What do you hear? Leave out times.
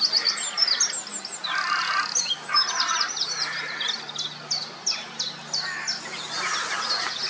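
Wild birds singing and calling in a chorus, with rapid high chirps and trills going on throughout, over a faint steady low hum.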